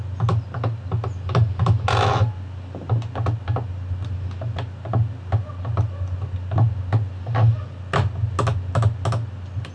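Hand-held radio-control transmitter being worked through its full travel: a run of irregular plastic clicks and taps as the sticks are pushed to their end stops and the three-position switch is flipped. There is a brief rustle about two seconds in, all over a steady low hum.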